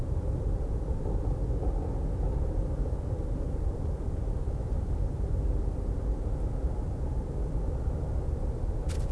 Spree, Plänterwald, Berlin - ice cracks, river side ambience
Plänterwald, Berlin, river Spree, cracking ice, cold winter Sunday afternoon
(Sony PCM D50, DPA4060)
Berlin, Germany, January 2014